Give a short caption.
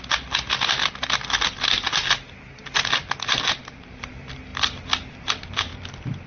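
Plastic layers of a 3x3 speedcube clacking as they are turned fast by hand during a solve, in two runs of rapid turns.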